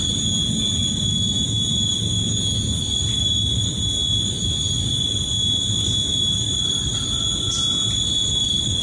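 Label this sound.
insects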